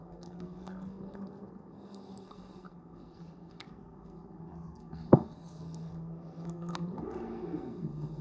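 A person chewing a piece of dried, seasoned fish snack, with soft wet mouth noises and one sharp click about five seconds in. A steady low hum runs underneath.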